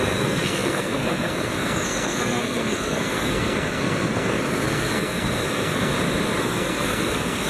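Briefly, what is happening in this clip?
Loud, steady factory-floor machinery noise around a C/Z purlin roll forming machine.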